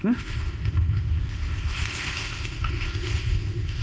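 Steady low rumble of wind buffeting the microphone, with a short rising vocal sound just after the start and a faint rustle about two seconds in.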